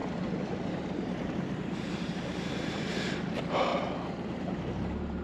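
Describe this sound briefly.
Mercury outboard motor on a Bass Tracker bass boat running under way, mixed with wind rushing over the microphone and water noise.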